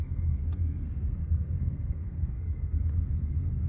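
Steady low rumble of a car driving slowly, heard from inside the cabin, with one faint tick about half a second in.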